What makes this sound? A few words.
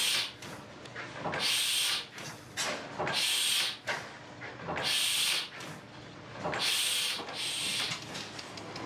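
stationary engine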